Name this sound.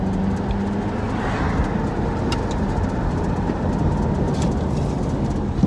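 car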